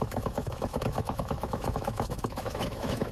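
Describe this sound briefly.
Hands rummaging through a bag: rapid, continuous scratching and rustling with many sharp clicks, pausing briefly a few times.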